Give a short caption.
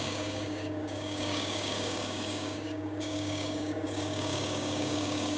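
Wood lathe running with a steady hum while a hand-held tool rasps against the spinning wood in repeated passes, broken by short gaps.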